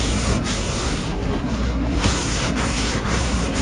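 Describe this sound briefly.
Cloth and paper towel rubbing and wiping wood stain over a wooden chest top: soft, repeated wiping strokes over a steady low hum.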